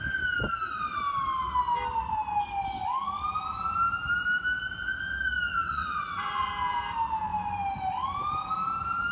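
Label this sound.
ambulance siren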